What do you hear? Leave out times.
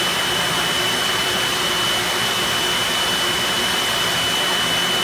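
Flatbed cutting table running.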